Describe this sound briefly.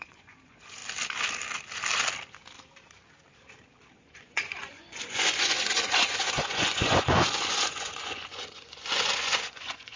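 Plastic biscuit packet crinkling in several irregular bursts of rustling as it is handled, with quiet gaps between. A single sharp knock.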